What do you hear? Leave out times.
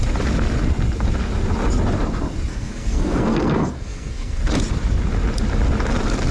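Fezzari La Sal Peak mountain bike rolling fast downhill on a dirt trail: a steady rush of tyre and trail noise with heavy wind buffeting on the microphone and scattered sharp clicks and rattles from the bike.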